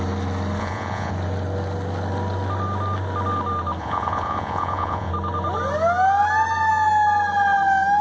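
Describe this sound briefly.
Fire truck's engine running as it pulls out.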